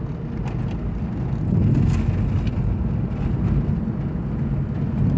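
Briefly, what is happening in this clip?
Steady road and tyre noise heard inside the cabin of a 2014 Toyota Prius V driving at about 20 to 30 mph.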